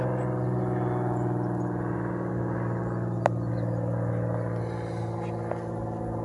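A steady low machine hum with several even tones that does not change, and a single sharp click about three seconds in.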